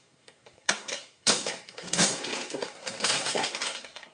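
Metal clicks, rattling and scraping of a Mercedes W204 C-Class front brake pad and caliper being handled as the pad's retaining clip is pushed into the caliper piston. There are sharp knocks at the start, about half a second in and about a second in, then a dense run of scraping and clinking that eases off near the end.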